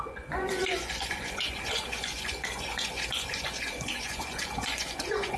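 Tequila pouring in a steady stream from an upturned glass bottle into a plastic cooler, splashing onto sliced oranges, with small drips and splashes.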